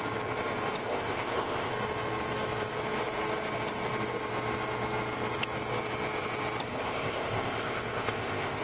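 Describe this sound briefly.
T5000 tortilla machine oven running with its gas burners lit: a steady mechanical hum over a broad rushing noise.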